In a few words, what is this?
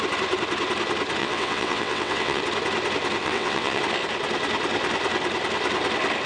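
starter motor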